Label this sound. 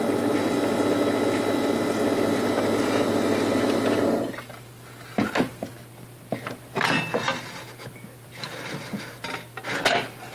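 coffee maker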